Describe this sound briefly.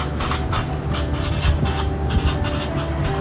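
Felt-tip markers stroking across poster paper in many short, irregular strokes as two people write and draw at once, over a steady low hum.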